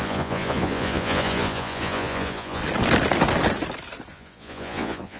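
Footsteps crunching through snow: a dense crackling noise that swells and fades as the steps go on.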